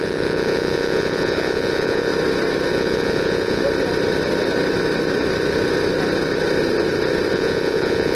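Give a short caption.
A steady mechanical hum with several constant tones, running unchanged at an even level.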